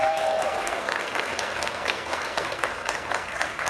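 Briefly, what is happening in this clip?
Audience applauding, many people clapping steadily.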